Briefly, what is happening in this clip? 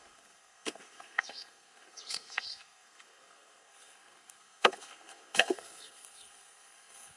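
Dry dead sticks and branches knocking together as they are laid around the rim of the sunken tub: a dozen or so irregular, sharp wooden knocks, with some rustling in between.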